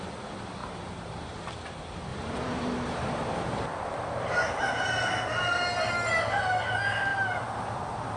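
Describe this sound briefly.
Outdoor yard ambience.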